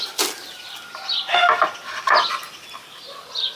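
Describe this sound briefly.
Pencil scratching on a wooden board in repeated short strokes as lines are marked and a circle is traced around a disc.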